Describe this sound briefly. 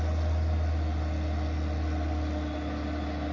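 Heavy diesel truck engine running at low revs, a steady low drone that grows slowly louder as the truck nears.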